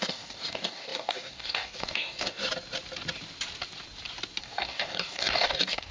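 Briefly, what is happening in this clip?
Baby rats scrabbling at a cardboard box and pushing through its slot, their claws pattering and scratching on the cardboard and the tabletop, with scattered sharp knocks.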